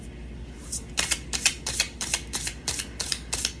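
A tarot deck being shuffled by hand: a quick run of crisp card clicks, about five a second, starting about a second in and stopping just before the end. Under it runs a steady low hum from a washer and dryer, which are so loud.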